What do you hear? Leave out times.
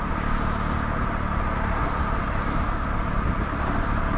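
Toyota Yaris driving along a road, heard from a microphone mounted outside on the rear hatch: a steady rush of tyre and road noise with low rumble.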